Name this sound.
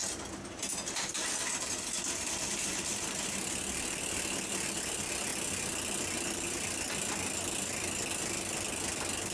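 bicycle freewheel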